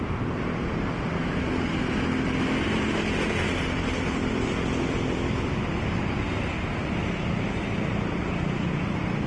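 A motor vehicle's engine passes, building up and fading away over several seconds, over a steady hiss of surf and wind.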